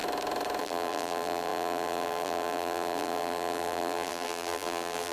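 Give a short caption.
35mm film projector running: a steady mechanical whirr with a constant hum and light clicking from the film transport.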